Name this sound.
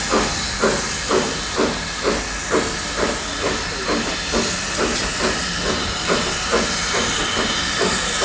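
steam locomotive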